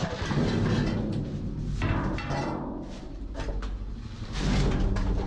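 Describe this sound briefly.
Motorcycle engine idling steadily, with repeated clanks and clatter of scrap metal dropped into plastic bins and aluminium cans gathered off concrete.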